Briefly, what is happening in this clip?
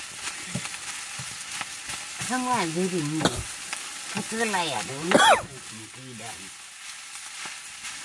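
Green vegetables sizzling in a black iron wok over a wood fire: a steady frying hiss, with several loud scraping squeaks that slide in pitch as the greens are stirred with a wooden spatula against the iron.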